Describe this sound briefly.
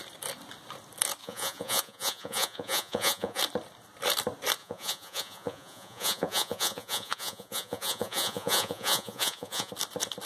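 Scales being scraped off a fresh flathead fish with a blade.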